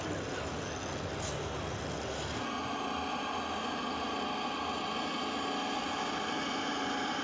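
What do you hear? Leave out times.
Engine sound of a large-scale RC model tractor, a steady low rumble.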